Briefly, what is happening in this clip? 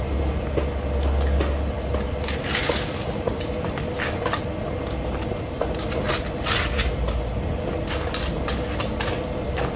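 Gravel scooped and scattered by gloved hands onto a plastic sheet.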